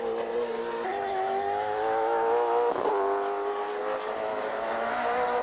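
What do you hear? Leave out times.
V8 Supercar racing engines (5.0-litre V8s) running at racing revs, their pitch jumping and sliding up and down as gears change.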